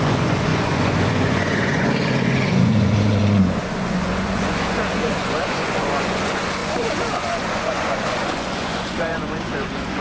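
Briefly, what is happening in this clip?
Speedboat engine running hard, its pitch rising and falling repeatedly as the boat speeds past and turns, with voices over it.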